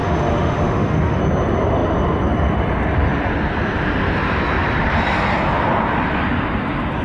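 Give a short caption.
Outdoor city traffic noise.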